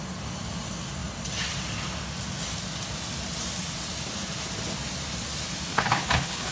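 Steady sizzling hiss of tenderstem broccoli pan-frying in a frying pan on a gas hob. A brief voice cuts in about five and a half seconds in.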